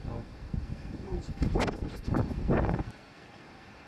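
Wind buffeting the camera microphone: a low rumble with several sharp gusts. About three seconds in it cuts off to a quieter, steady wash of wind and surf.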